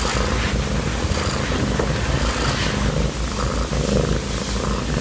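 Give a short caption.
Domestic cat purring steadily as it is stroked on the head and back.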